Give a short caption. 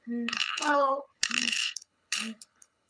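Glass mancala gems dropped one at a time into the cups of a wooden board, clicking against the wood and the other gems several times. Brief voice sounds from a child come in between.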